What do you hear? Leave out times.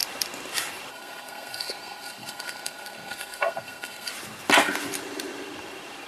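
Small clicks and taps of handling a small plastic quadcopter and hand tools.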